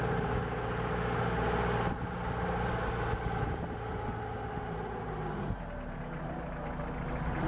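Vehicle engine holding the vehicle back on a steep downhill in low-range gear, engine braking, with a steady drone. The pitch falls and the level dips about four and a half to five and a half seconds in, then the drone builds again near the end.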